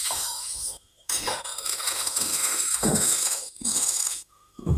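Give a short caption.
Small metal trowel scraping across wet cement mortar as it is spread and levelled in a mould: two long scraping passes.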